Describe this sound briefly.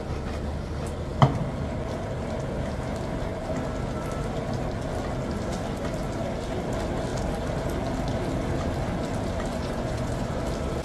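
Sliced sausage frying in a nonstick pan on a gas stove, with the pan shaken and tossed, under a steady hum. A few clicks and knocks of the pan and utensils come through.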